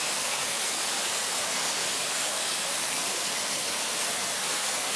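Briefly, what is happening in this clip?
River in spate after heavy rain: floodwater rushing over rapids, a steady hissing rush of white water with little low rumble.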